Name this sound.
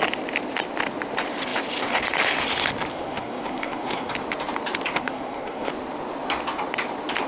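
rustling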